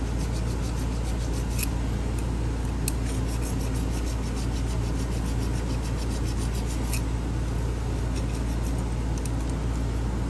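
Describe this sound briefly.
Needle file scraping on the bit of a brass barrel key during finish filing, with a few light clicks, over a steady low hum.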